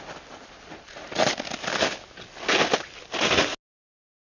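Footsteps of people walking over rough ground, a few loud uneven bursts of steps, cutting off suddenly to silence about three-quarters of the way through.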